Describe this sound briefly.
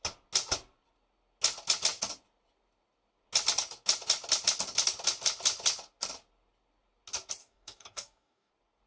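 Olympia Traveller De Luxe manual portable typewriter being typed on.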